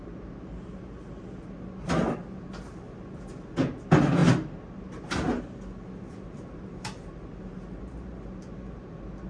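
A few short clunks and rattles of a metal paint can being pulled from a low shelf and handled, loudest around the middle, over a steady low hum.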